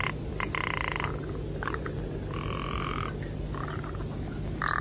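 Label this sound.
animal call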